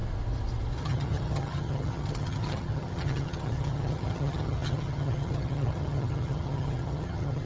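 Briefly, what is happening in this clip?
Steady low rumble of an Airbus A400M's four TP400 turboprop engines heard inside the flight deck while the aircraft is on the ground after landing, with a few scattered light clicks.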